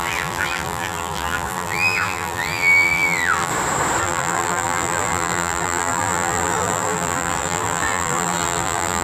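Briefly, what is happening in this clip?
Mallards and domestic ducks quacking, a quick run of many short quacks.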